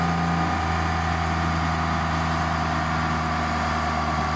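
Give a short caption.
Ford 3.5 L EcoBoost twin-turbo V6 in a 2014 F-150, straight-piped with the mufflers removed, running on a chassis dyno.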